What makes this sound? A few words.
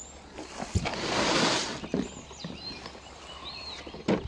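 tool case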